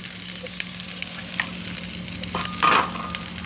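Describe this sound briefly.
Food sizzling and crackling in a frying pan on a portable camping gas stove, with stirring and small clicks of the utensil against the pan.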